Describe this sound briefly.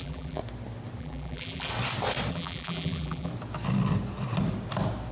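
Scattered light clicks and rustles of handling as thermostat wires and the phone are moved about, over a faint steady low hum.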